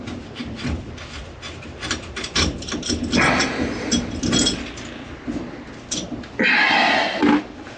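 Small clicks and rustling of hands working on wire connections. Near the end there is a louder scraping rustle, ending in one sharp knock.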